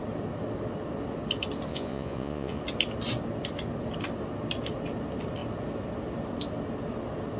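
Sparse, quiet clicks of a computer keyboard and mouse being used, irregular keystrokes over a low steady room hum.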